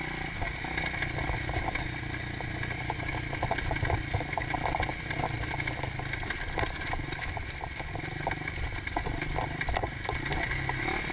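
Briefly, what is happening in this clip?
Dirt bike engine running while the bike is ridden over a rough grassy trail, its pitch rising and falling with the throttle.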